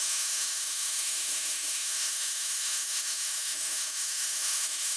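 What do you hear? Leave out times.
A few knocks and clicks.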